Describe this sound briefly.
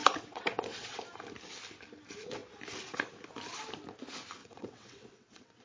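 A hand tossing raw potato fingers coated in cornflour in a bowl.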